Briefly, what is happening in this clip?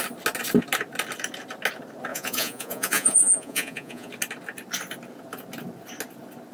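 Ratchet wrench clicking in quick runs as the license plate bolts are tightened, with scattered small metal taps and knocks between the runs.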